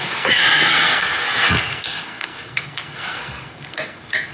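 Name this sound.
cutlery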